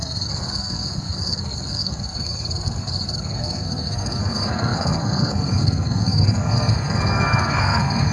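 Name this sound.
jet airliner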